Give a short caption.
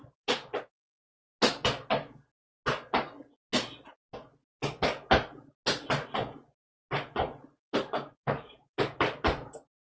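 Clogging footwork: shoes striking a bare concrete floor in a quick, steady run of sharp taps grouped in twos and threes, the double-toe step danced over and over.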